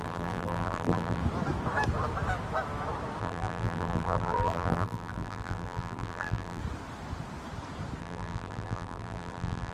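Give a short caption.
A flock of Canada geese honking, many birds calling over one another.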